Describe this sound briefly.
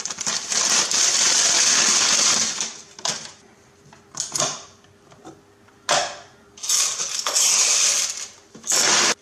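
Brown paper lunch bag being opened, handled and folded by hand: loud crinkling and rustling of stiff paper in irregular bursts, some drawn out and some quick.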